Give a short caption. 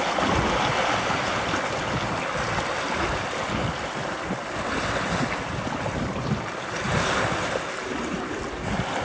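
Wind gusting on the microphone over the wash of sea water.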